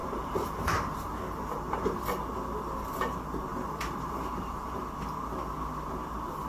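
A small kitchen knife cutting potato into chunks over a stainless-steel pot, with a few short clicks and knocks as pieces drop in and the blade taps; the loudest knock comes just over half a second in. A steady hum runs underneath.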